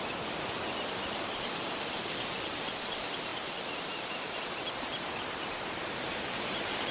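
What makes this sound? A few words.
waterfall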